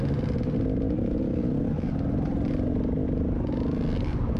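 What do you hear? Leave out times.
KTM 300 XC-W Six Days two-stroke dirt bike engine revving up and down with the throttle as it is ridden over rough trail, with clatter and knocks from the bike as it runs over the bumps.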